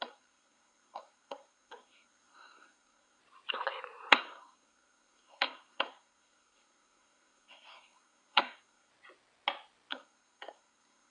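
Soft, irregular close-up taps and clicks, about a dozen scattered short sounds with a brief cluster of rustling and clicking around the middle.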